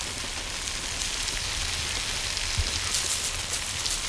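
Tandoori chicken sizzling steadily over a charcoal fire, with a few small crackles and pops near the end.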